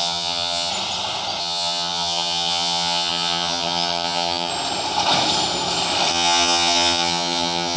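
Tractor engine running as it approaches, growing gradually louder: a steady low drone under a wide rush of noise.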